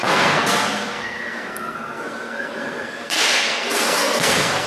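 Bats hitting balls during batting practice in an indoor cage: three sharp hits, the second and third about a second apart, each ringing out in the hall.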